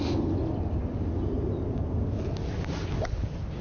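A golf club striking the ball in a full swing, a short sharp click late on, over a steady outdoor wind haze.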